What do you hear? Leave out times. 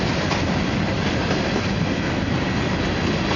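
Freight cars of a CSX local train, covered hoppers and boxcars, rolling steadily past at close range, their wheels running over the rails with a faint high wheel squeal at times.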